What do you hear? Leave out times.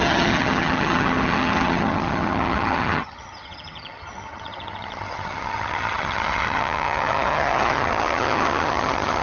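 Two pass-bys of a 2021 Porsche Cayenne GTS heard from the roadside, its twin-turbo V8 running under tyre and road noise.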